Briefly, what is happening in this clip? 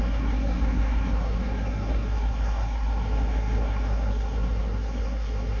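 Kubota BX23S tractor's three-cylinder diesel engine started.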